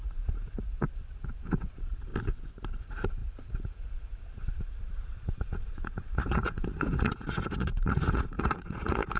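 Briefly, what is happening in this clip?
Outboard-powered skiff under way on open water, its Mercury Racing 400R supercharged inline-six outboard running.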